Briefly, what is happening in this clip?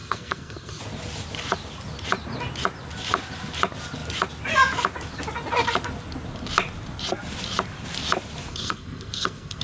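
Knife slicing a carrot on a wooden stump chopping block.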